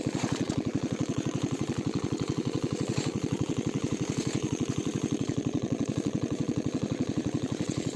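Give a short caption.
A small engine running steadily with a fast, even beat that does not change.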